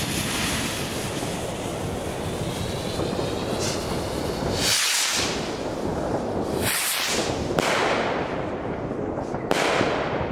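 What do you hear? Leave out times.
Two Weco ball-head fireworks rockets going off.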